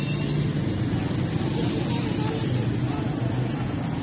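Steady low rumble of street traffic with a mix of background voices, the ambient noise of a busy market street.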